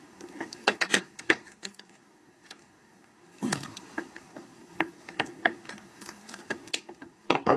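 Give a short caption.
Irregular clicks and clacks of a hand wire crimper and a blue insulated female spade terminal being worked and handled while re-crimping a terminal for a refrigerator compressor start relay.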